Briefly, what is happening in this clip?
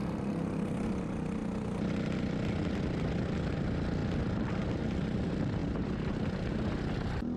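Kart engines running.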